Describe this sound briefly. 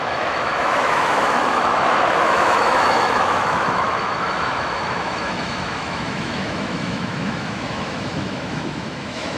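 CityJet Avro RJ85's four turbofan engines running up and pushing the jet down the runway on its takeoff roll.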